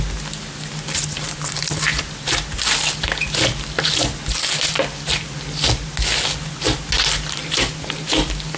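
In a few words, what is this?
slime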